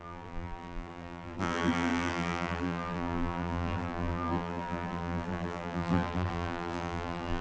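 Outdoor street noise with traffic, an even steady rush that jumps abruptly louder a little under one and a half seconds in.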